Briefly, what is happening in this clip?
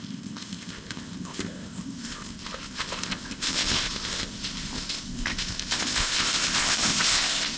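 Footsteps rustling and crunching through dry forest floor litter and brush, with irregular crackles and small snaps.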